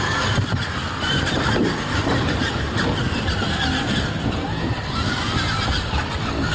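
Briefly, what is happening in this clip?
Radio-controlled monster trucks driving on a dirt track.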